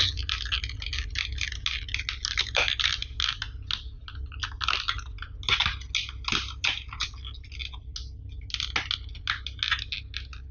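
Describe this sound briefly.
Clear plastic blister pack crinkling and crackling as it is worked open by hand, in an irregular string of sharp clicks and crackles.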